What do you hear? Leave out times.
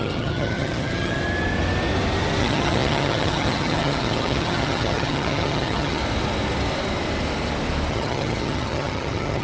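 Case IH 8230 combine running, a loud steady machine noise with a low hum underneath.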